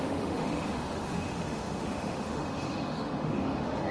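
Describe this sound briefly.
Steady low outdoor background rumble, like distant traffic.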